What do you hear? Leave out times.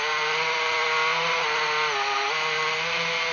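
DJI FPV drone's motors and propellers buzzing in flight, the pitch rising and falling continually as the throttle changes.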